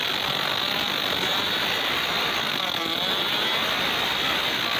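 Small petrol engine running at speed, driving a propeller on a test shaft that churns and splashes water. The engine's pitch dips and recovers briefly about three seconds in.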